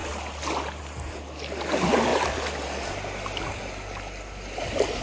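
Small waves lapping and washing up onto a sandy shore at the water's edge, with the biggest wash about one and a half seconds in.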